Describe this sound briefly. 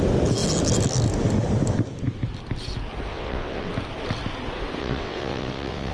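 Sea surf breaking and washing over shore rocks, mixed with wind buffeting the microphone.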